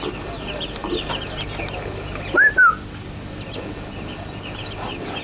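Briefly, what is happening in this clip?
Muscovy ducklings peeping.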